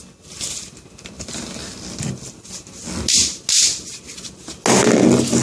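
Handling noise as a loose hub bolt and the steering knuckle are handled by hand. Two short sharp scrapes or clicks come a little past the middle, then a louder rustling clatter about four and a half seconds in.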